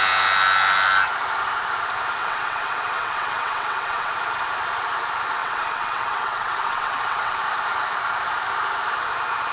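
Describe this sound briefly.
Jool Tool sharpener's motor running steadily, with loud spells of grinding as a tool edge is held to its abrasive disc.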